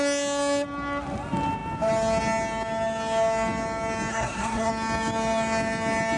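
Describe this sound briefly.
Ships' horns sounding as the tall ship leaves harbour.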